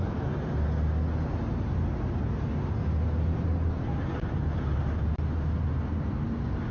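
Loud, steady roar of road traffic with a heavy low rumble. It cuts off abruptly about six and a half seconds in, leaving a much quieter road hum.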